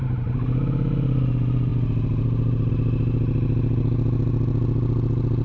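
A Ducati Pikes Peak motorcycle engine starting up. It catches at once, and its speed sinks over the first second or so into a steady idle.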